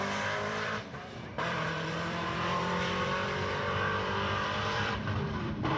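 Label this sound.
race car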